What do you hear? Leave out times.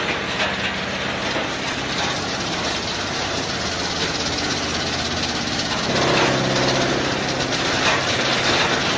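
Electric-motor-driven tub-type tree root and stump grinder running with a steady hum.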